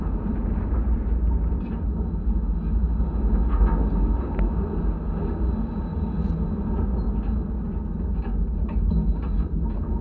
Faidherbe Bridge, Saint Louis, Senegal - Contact Mics on Faidherbe Bridge
Stereo contact mics on hand-railing of Faidherbe Bridge in Saint-Louis, Senegal. Contact mics by Jez Riley French, recorded with Zoom H4 recorder.
16 April 2013, 13:30